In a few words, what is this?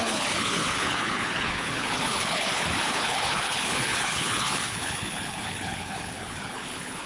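vehicle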